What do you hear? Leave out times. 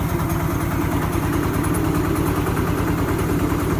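Small household rice mill running steadily, belt-driven by the single-cylinder diesel engine of a two-wheel walking tractor, which chugs at an even rapid beat through the whole stretch.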